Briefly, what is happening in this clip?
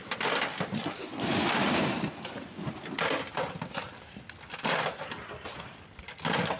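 Sand and rock crunching and clattering during manual sand mining.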